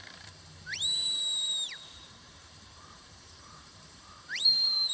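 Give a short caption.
A sheepdog handler's whistle commands to a herding dog working sheep.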